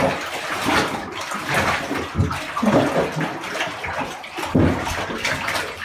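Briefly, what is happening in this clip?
Shallow bathwater sloshing and splashing in a bathtub as two small children spin around in it, in uneven surges.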